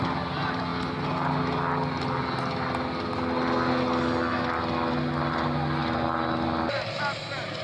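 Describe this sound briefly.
A steady mechanical drone with several fixed pitches.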